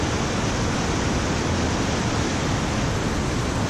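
Large river rapid: the steady, loud rush of fast water pouring over big standing waves.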